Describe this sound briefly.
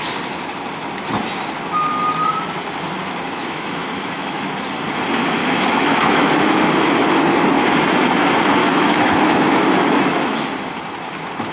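Automated side-loader garbage truck working carts.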